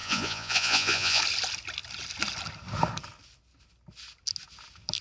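Water splashing at the surface beside a boat as a freshly hooked pike thrashes while it is being landed, for about three seconds. It then goes quieter, with a few light knocks near the end.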